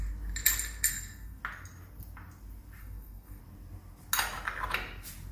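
Metal clinks and scraping of an open-end spanner against chrome shower-mixer wall connectors as they are screwed into the wall outlets. A few sharp clinks come about a half to one and a half seconds in, and a louder clattering scrape about four and a half seconds in.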